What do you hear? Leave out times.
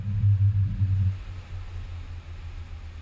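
Twin Suzuki outboard motors running at speed.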